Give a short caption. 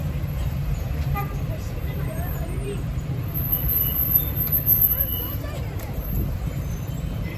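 City street ambience: a steady low rumble of road traffic.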